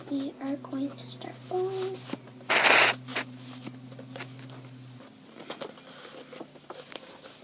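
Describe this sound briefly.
A child hums a few short notes.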